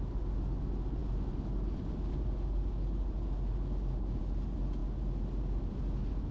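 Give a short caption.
Steady low rumble of a car on the move, road and drivetrain noise heard from inside the cabin.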